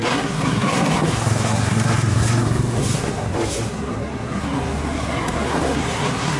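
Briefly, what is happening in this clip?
Street traffic.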